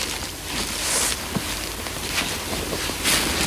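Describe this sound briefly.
Irregular rustling and crackling.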